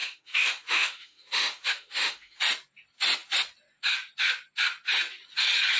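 Aerosol throttle body cleaner sprayed onto a motorcycle throttle body in a rapid series of short hissing squirts, about two or three a second, with a longer squirt near the end. It is flushing black carbon deposits out of the throttle bore.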